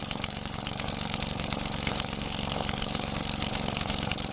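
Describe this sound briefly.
1946 Maytag Model 72 twin-cylinder two-stroke engine running steadily at idle, with a rapid, even firing beat. The owner says this engine is crying out for new bushings and rings.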